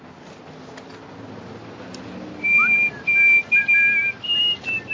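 Someone whistling a tune in short held notes, starting about two and a half seconds in, with two pitches sounding at once.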